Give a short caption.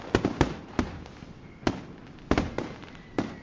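Fireworks going off: a dense run of sharp bangs.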